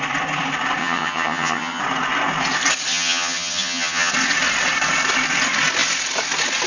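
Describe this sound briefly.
Dried fish sizzling in hot oil in an aluminium kadai.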